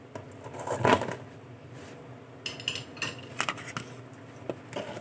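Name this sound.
plastic container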